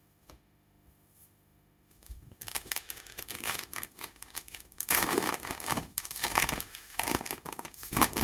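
Foil booster pack wrapper being torn open and crinkled, starting about two and a half seconds in, with sharp crackles through to the end.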